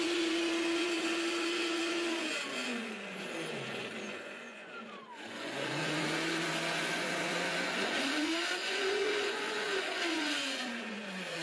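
Brushless electric motor of an RC power boat running on 12-cell LiPo, its whine rising as it speeds up, holding a high pitch for a few seconds, then winding down, over a steady hiss. After a sudden cut about five seconds in, the same rise and fall comes again.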